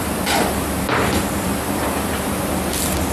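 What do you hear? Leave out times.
A few separate clinks and knocks of a metal spoon on a stainless steel pan of rice as stirring begins.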